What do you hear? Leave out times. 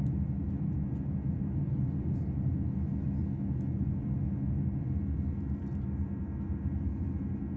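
Inside a Class 158 diesel multiple unit under way: the underfloor diesel engine drones steadily over a heavy, even rumble of wheels on the rails.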